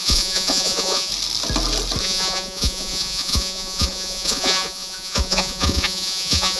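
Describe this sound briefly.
Chow mein noodles being stir-fried in a pan: a metal spatula scrapes and knocks against the pan again and again as the noodles are tossed.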